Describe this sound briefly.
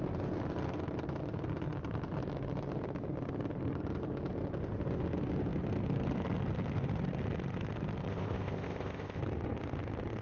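Rocket launch roar: the solid rocket boosters and RS-25 main engines of a heavy-lift launch vehicle making a loud, steady rumble with a dense crackle throughout.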